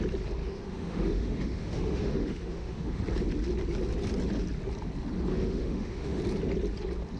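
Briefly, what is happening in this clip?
Wind rumbling on the microphone of a camera on a rowing shell, over water rushing past the hull as the sculler rows.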